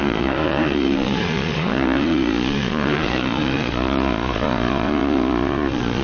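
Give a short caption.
Yamaha YZ250F dirt bike's four-stroke single-cylinder engine revving up and dropping back over and over under hard acceleration and braking.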